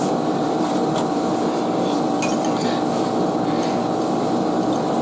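Steady low background hum of a kitchen, with a few faint clicks.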